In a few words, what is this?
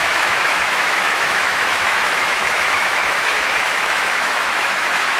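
applause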